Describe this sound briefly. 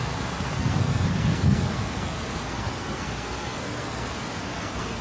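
Heavy rain falling steadily, with three low rumbles of thunder.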